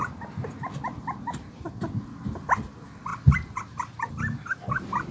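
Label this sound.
puppy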